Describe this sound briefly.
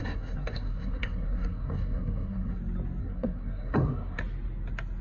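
Test leads being plugged into and fastened onto the binding-post terminals of an analog wattmeter: a run of small irregular clicks and rattles.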